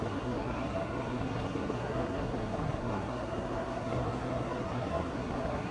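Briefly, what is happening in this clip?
Steady hum of a large vehicle's diesel engine running at an unchanging speed, with a few constant tones in it and no revving.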